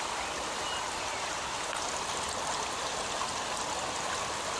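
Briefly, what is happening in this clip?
Shallow stream running steadily, with a few sharp little splashes as a freshly dug pignut tuber is rinsed in the water by hand.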